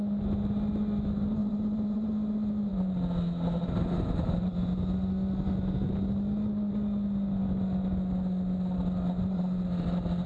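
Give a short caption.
Racing motorcycle on track, heard onboard: the engine runs with steady wind and road noise.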